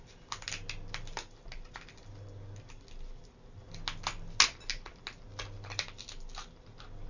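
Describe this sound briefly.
Kitchen scissors snipping and cracking through the shell of a boiled lobster's legs: a run of irregular sharp snaps.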